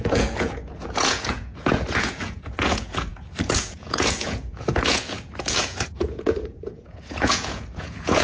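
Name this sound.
slime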